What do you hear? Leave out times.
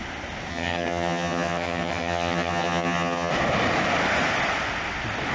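Small sea waves breaking and washing up a shingle beach.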